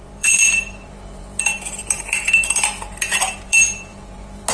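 A metal spoon clinking and scraping against a metal cup while knocking flour into a plastic bowl: a run of short ringing clinks, the loudest about half a second in and another near the end.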